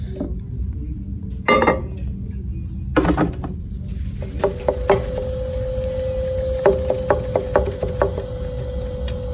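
A loud thump about one and a half seconds in, then an electric potter's wheel motor starts up and hums steadily while wet hands slap and press a lump of clay on the spinning wheel head to center it.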